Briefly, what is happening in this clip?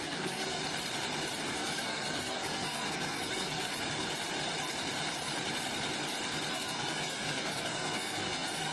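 Chewing gum pillow packaging machine running.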